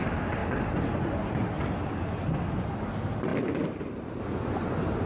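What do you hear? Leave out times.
Aerial fireworks shells bursting and crackling overhead in a dense continuous rumble of pops.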